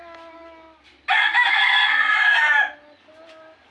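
A rooster crowing once, a loud, harsh call about a second and a half long that starts a little over a second in.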